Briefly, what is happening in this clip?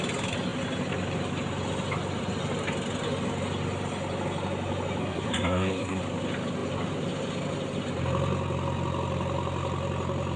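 Heavy diesel engine running steadily at working speed.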